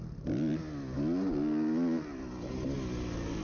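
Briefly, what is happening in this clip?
Motocross dirt bike engine being ridden hard on a track, its pitch climbing and dropping again and again as the throttle is opened and chopped through turns and straights.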